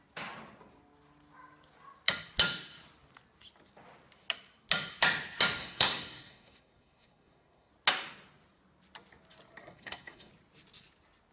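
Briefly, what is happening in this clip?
Hammer striking steel on a bearing separator gripping a propeller-shaft stub in a vise, each blow sharp with a metallic ring, to drive the seized inner race of the old centre support bearing off the shaft. The blows come in irregular groups.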